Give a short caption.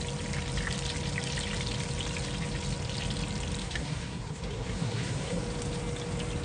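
Ngoh hiang rolls deep-frying in a wok of hot oil: a steady bubbling sizzle with scattered crackles over the low rush of the wok burner.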